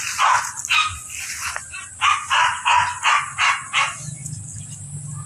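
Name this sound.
animal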